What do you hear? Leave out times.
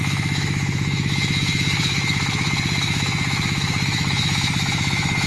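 The 38 HP diesel engine of a tracked floor saw runs steadily under load while the saw blade cuts through wet concrete, with a steady high whine over the engine's low running.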